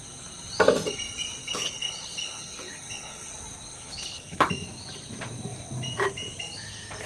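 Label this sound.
birds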